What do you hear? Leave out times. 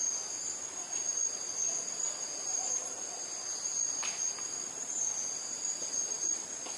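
Insects trilling steadily: one high continuous trill.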